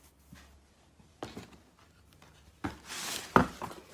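Handling noise as a shoe is picked up and shown: a small knock about one and a half seconds in, then a brief rustle and a sharp knock near the end.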